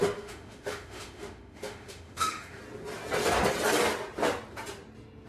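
Metal pots and pans clattering and knocking together as they are shifted about to pull out a roasting pan. A brief metallic ring comes about two and a half seconds in, and the loudest clatter is around three and a half seconds in.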